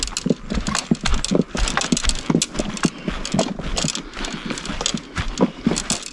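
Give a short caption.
Footsteps walking over a forest floor strewn with dead sticks and needles, with an irregular run of crunches and twig snaps underfoot.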